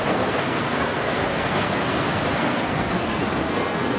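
Sea surf breaking and washing over shoreline rocks: a loud, steady rush of white water.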